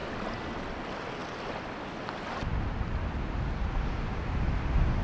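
Shallow sea water washing over a tidal causeway, with wind. A little under two and a half seconds in, the sound changes abruptly to wind buffeting the microphone.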